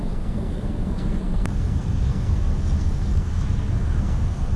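Steady low rumble of a coach's engine and tyres on the road, heard from inside the cabin, with a single sharp click about one and a half seconds in.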